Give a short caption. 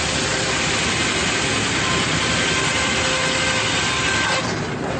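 Sawmill circular head saw ripping a poplar log, a steady whine from the spinning blade under the rush of the cut. The cutting rush comes and goes in three long passes.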